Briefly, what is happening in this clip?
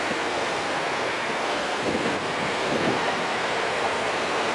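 The High Falls of the Genesee River, a large waterfall, rushing steadily.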